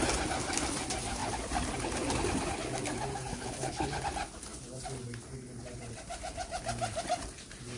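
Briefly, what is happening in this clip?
A flock of Shirazi and other fancy pigeons cooing together, with wings flapping now and then as birds take off.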